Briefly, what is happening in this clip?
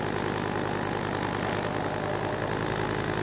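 Top-loading washing machine spinning its tub fast on a spin cycle: a steady motor hum of several constant tones over a rumble.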